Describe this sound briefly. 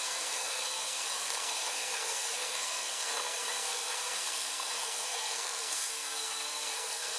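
Bosch 9-inch angle grinder cutting through half-inch (12 mm) steel plate with a cut-off disc: a steady whine from the motor over the hiss of the disc grinding the steel, unbroken throughout.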